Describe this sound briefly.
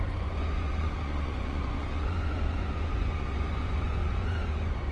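Triumph Tiger 800's three-cylinder engine at low speed in slow traffic, its pitch wavering up and down with the throttle over the noise of the surrounding vehicles.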